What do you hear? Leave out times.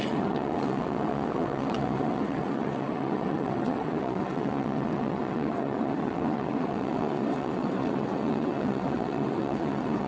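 Cabin noise of a Bombardier Dash 8 Q400 from a seat beside the propeller: the Pratt & Whitney PW150A turboprop running steadily at taxi power, a steady drone with several low humming tones.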